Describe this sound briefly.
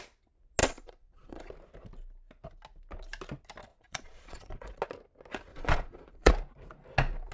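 Hands opening toy packaging: cardboard and plastic tearing, rustling and crinkling, with irregular sharp snaps and a brief pause.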